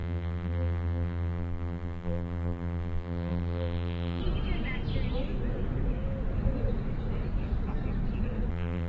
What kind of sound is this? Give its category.
Soundscapes > Nature